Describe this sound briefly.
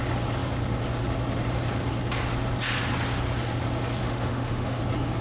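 Steady low hum and room noise.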